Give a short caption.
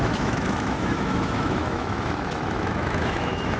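Steady, loud street noise of road traffic running.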